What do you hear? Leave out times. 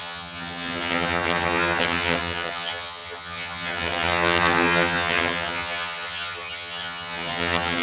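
Ocean surf.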